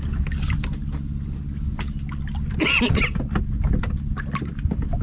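Small fishing boat's engine running steadily with a low hum, with scattered light clicks. A brief loud voice-like burst comes about three seconds in.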